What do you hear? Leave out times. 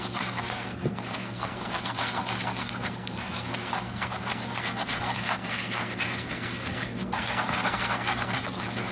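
Soft horsehair brush scrubbing a leather shift boot lathered with leather cleaner: rapid, continuous brushing strokes working the suds into the leather, over a steady low hum.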